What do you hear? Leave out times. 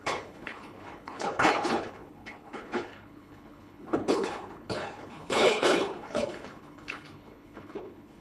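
Metal pots, pans and lids clattering and knocking against each other in irregular bursts as someone rummages through a low kitchen cupboard beside the hob.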